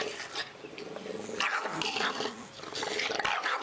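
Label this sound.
dog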